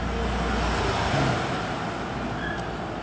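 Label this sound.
road traffic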